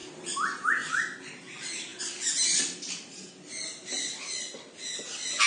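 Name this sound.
parrot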